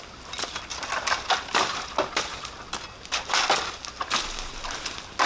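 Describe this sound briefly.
Leafy plants and stalks being pulled up and torn by hand: irregular rustling and crunching with scattered sharp snaps.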